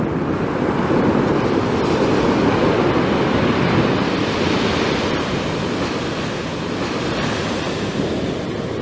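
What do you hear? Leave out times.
North Sea waves breaking on a beach.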